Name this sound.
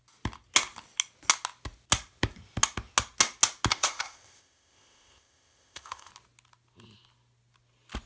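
Rubik's cube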